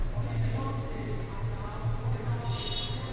Guanqian Rd., Taipei City - soundwalk
from National Taiwan Museum to Taipei Station, Binaural recordings, Zoom H6+ Soundman OKM II